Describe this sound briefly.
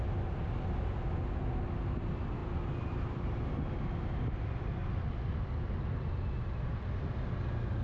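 City road traffic heard on the move: motor scooter and car engines under a steady low rumble of wind on the microphone.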